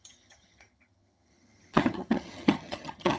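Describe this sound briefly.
A few faint clicks as the catch tank and its bracket are handled.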